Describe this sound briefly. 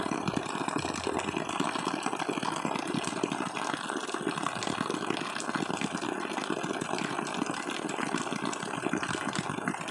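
Water from a hydraulic ram pump's 3/4-inch output pipe pouring out and splashing steadily, with many small irregular ticks. It is a fairly large flow, a sign that the pump is delivering well.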